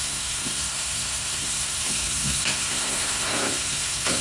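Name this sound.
sizzling steak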